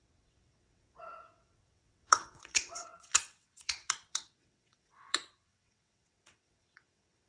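A brief high squeak, then a quick run of about eight sharp clicks or snaps over two seconds, and one more click a second later.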